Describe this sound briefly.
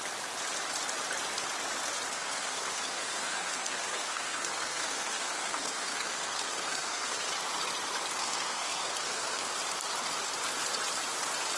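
Steady rushing hiss of stream water flowing through a narrow rock channel.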